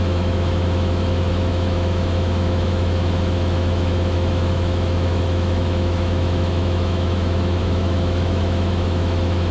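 Cessna 172S's four-cylinder Lycoming IO-360 engine and propeller droning steadily in cruise flight, heard inside the cabin.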